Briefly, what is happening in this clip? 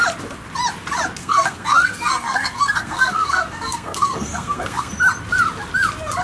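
Siberian husky puppies, about three and a half weeks old, whimpering and squeaking in many short, high cries.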